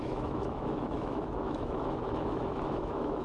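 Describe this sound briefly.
Fat bike rolling along a trail with a steady rumble of tyre noise and wind on the microphone. A faint steady hum from the wide tyres runs under it.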